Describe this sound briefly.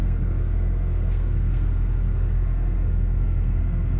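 New Holland RG140B motor grader's diesel engine running at a steady, unchanging speed: a continuous low drone.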